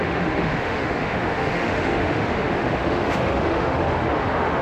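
Steady, even hiss of road traffic on the surrounding bridges and overpass, with a brief tick a little over three seconds in.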